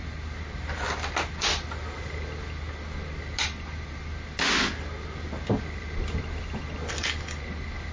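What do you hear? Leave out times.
Weihrauch HW99 break-barrel air rifle being handled: a string of sharp clicks and clacks, spread unevenly, as the barrel is broken open, loaded and snapped shut and the rifle is brought up to aim.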